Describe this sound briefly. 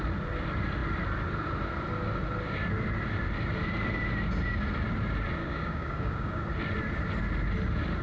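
Motorbike riding along a road: a steady low rumble of wind and road noise, with a thin high whine that wavers slowly in pitch as the speed changes.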